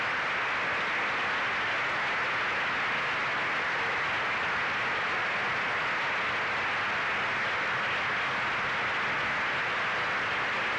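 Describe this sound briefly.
Audience applauding: a steady, dense sound of many hands clapping, with no single claps standing out.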